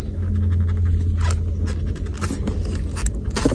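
Short, faint scrapes and clicks of hands pushing a plastic air line into a push-in air fitting, a few of them in the second half, over a steady low hum.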